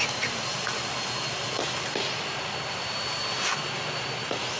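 Scattered sharp clicks and snaps, about six in all, loudest two close together near the middle, with a short rustle-like burst later on. Under them runs a faint steady high-pitched tone over soft outdoor background hiss.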